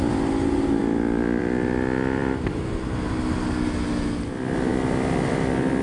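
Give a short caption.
Bajaj Pulsar NS200's single-cylinder engine under way, its note rising and falling several times with the throttle, over a haze of wind and road noise.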